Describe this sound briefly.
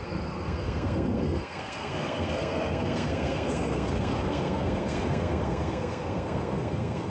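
London Underground Northern line tube train (1995 stock) running through the platform at speed.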